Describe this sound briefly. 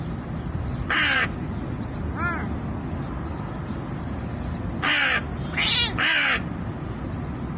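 Hooded crow cawing.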